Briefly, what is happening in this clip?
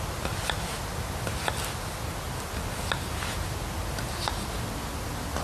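A knife cutting vegetables on a small wooden board.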